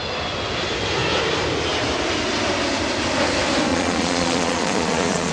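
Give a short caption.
Boeing 777-200ER jet airliner passing close by.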